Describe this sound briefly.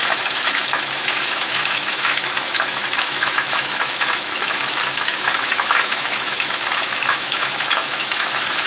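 Maitake mushroom tempura deep-frying in vegetable oil: a steady, dense sizzle of fine crackles as the battered pieces cook.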